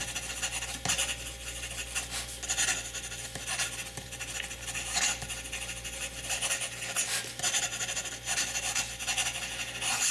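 Steel double-broad (BB) Bock fountain pen nib scratching across notebook paper in a string of short, irregular cursive strokes.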